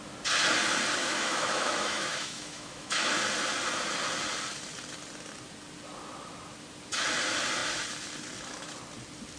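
Drops of distilled water hitting the hot stainless-steel top of a heated magnetic stirrer and hissing, three times. Each hiss starts suddenly and fades over a couple of seconds as the drops dance on a cushion of their own vapour (the Leidenfrost effect).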